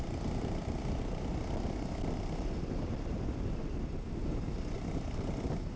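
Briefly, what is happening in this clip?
Benelli motorcycle engine running steadily under throttle while riding.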